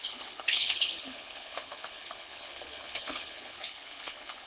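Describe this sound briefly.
Empanadas frying in hot oil in a glazed clay pan: a faint steady sizzle and crackle, with a few sharper clicks as a metal spatula works in the pan.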